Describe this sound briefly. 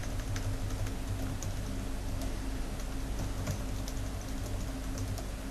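Typing on a computer keyboard: a run of irregular keystroke clicks, over a steady low hum.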